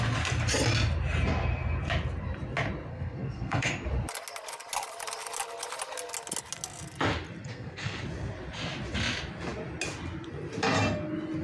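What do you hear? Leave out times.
Metal utensils scraping and clinking against a plastic strainer and a glass bowl as boiled potatoes are pressed and mashed.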